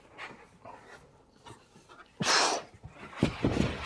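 A man breathing hard from lifting and moving a heavy load, with one loud exhale about two and a half seconds in. It is followed by a run of knocks and rustles from handling a large cardboard box.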